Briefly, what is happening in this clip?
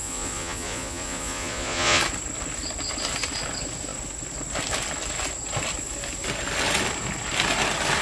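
Rustling of leaves, branches and a plastic bag as fruit is picked by hand and tipped into a woven basket, over a steady high-pitched insect drone.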